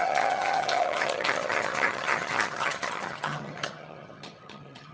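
Banquet audience applauding, the clapping thinning out after about four seconds to a few scattered claps.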